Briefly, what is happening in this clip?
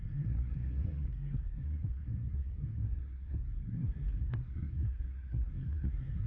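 KTM 990 Adventure's V-twin engine running at low revs as the bike is ridden slowly into a flooded track, a steady low throb with irregular sharp knocks.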